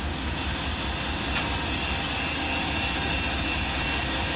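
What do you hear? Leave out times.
Norfolk Southern diesel locomotives running at close range, a steady deep engine rumble with the noise of a freight train on the rails.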